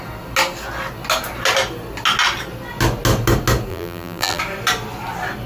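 A metal spoon scraping and tapping against a bowl and the rim of a cooking pot while cocoyam paste is spooned into soup: a string of sharp, irregular clicks and knocks, thickest about three seconds in.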